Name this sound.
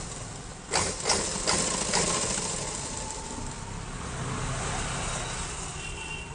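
sewing machine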